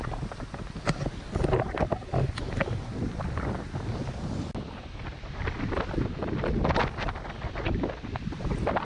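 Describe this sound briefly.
Wind buffeting the microphone: a loud, low rumble that rises and falls in gusts.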